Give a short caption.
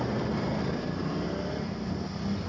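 Automatic ATV engine running as it is ridden along a rough dirt trail, its pitch rising and falling with the throttle over a steady rushing noise.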